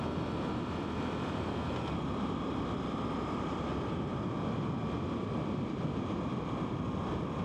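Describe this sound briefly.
Motorcycle running steadily at road speed on the open road, its engine sound mixed into a continuous rush of wind and road noise.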